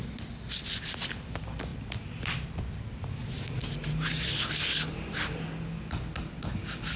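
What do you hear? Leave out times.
Hands handling and working small building materials, with irregular scratching, rubbing and light taps.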